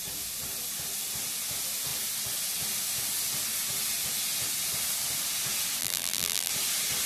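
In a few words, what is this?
steam locomotive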